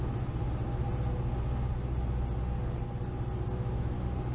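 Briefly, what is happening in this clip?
Single-engine light plane's piston engine and propeller droning steadily, heard inside the cockpit during the landing approach: a loud, even low hum with a steady pitch.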